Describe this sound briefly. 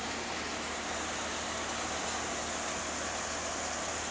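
New Malwa thresher running steadily as it threshes pearl millet (bajra), mixed with the engine of the tractor that drives it: a continuous, unchanging machine drone.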